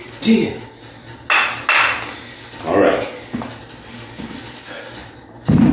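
A man's short, forceful voiced breaths or grunts, one every second or so, in time with his dumbbell reps, with two sharper hissing exhales early on. Just before the end come heavy thuds as the dumbbells are set down on the wooden floor.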